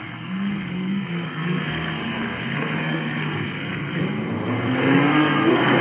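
Engine of a modified Land Rover Defender comp safari car working through deep mud, its revs rising and falling, then climbing higher and louder from about two-thirds of the way in.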